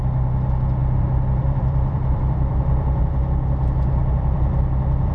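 Semi-truck diesel engine running steadily while driving, heard from inside the cab as an even low drone with road noise.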